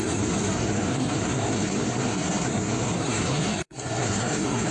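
Truck engine running at cruising speed, heard from inside the cab with road noise. The sound cuts out for a split second near the end, then resumes.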